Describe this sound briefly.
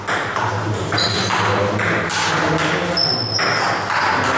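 Table tennis rally.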